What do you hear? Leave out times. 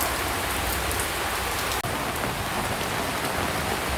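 A rain shower falling steadily: an even hiss with scattered sharp clicks of drops.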